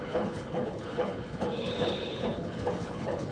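G scale model train running on a garden-railway-scale layout, giving a regular rhythmic clatter of about two to three beats a second over a steady hum.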